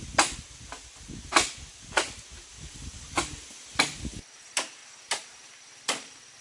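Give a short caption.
Blade chopping into bamboo stems.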